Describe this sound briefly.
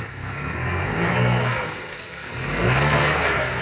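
Renault Duster 4x4 engine revving up and down in about four surges as the SUV crawls through deep mud, its tyres churning the mud.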